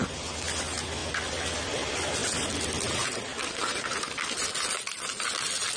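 Clear plastic bag crinkling and rustling as hands handle it, with dense, sharp crackles from about two seconds in.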